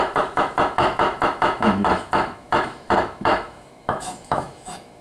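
Chef's knife chopping garlic on a wooden cutting board: a fast, even run of knocks about five a second, which stops after about three and a half seconds, followed by a few scattered taps.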